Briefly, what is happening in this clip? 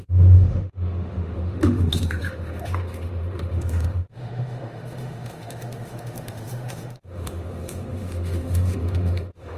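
Handling sounds of a drinking glass and water in short edited clips: glass knocking on the table, water going into the glass, and a rubber bulb syringe squelching as it is squeezed and draws water. The clips break off suddenly at each cut.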